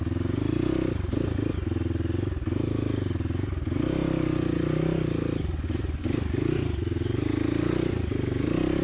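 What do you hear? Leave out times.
Dirt bike engine running under load, its revs rising and falling again and again as the bike works through deep mud.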